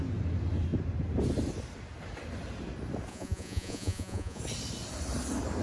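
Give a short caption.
Double-stack intermodal container train rolling past close by.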